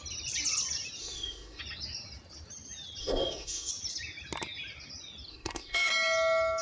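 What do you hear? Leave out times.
Many small birds chirping together in a continuous, busy chorus of short high calls.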